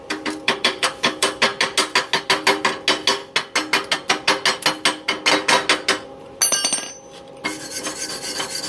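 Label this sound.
arc welder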